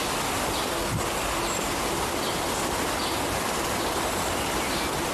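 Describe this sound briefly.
Outdoor ambience.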